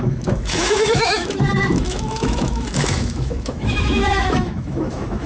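Goats bleating, several wavering calls one after another, the loudest about half a second in. They are crying for feed while others in the herd are given crushed corn.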